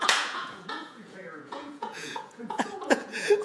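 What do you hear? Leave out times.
Indistinct voices of people in a room.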